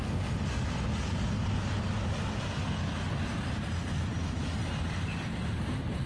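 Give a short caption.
Double-stack intermodal freight cars rolling past, their steel wheels rumbling and clattering over the rails.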